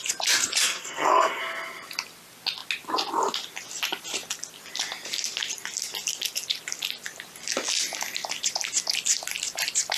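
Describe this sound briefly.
A cat and kittens eating canned cat food off a paper plate: quick, wet chewing and lapping clicks.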